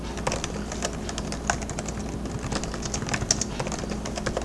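Typing on a computer keyboard: quiet keystroke clicks at an uneven pace, several a second.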